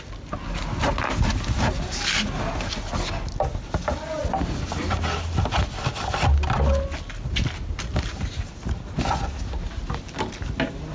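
A cloth being rubbed and wiped over a motorcycle's chrome and painted parts by hand: irregular rustles, scrapes and light knocks, with a louder bump about six and a half seconds in.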